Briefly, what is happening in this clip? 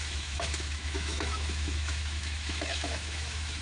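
Chopped onion, celery, chile, bell pepper and tomato sautéing in margarine in a frying pan over a wood fire, a steady sizzle, stirred with a metal spoon.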